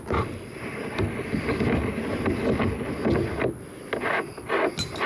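Ratchet wrench loosening the axle nut of a wheelbarrow wheel: bursts of rapid clicking strokes, with one sharp click about five seconds in.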